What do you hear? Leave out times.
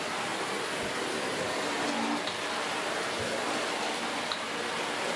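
Dyson Big Ball Animal (CY23) cylinder vacuum cleaner running steadily, its floor tool pushed back and forth over lino, with a few light knocks along the way.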